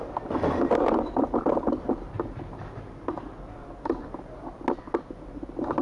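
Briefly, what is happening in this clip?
Handling noise from a handheld camera.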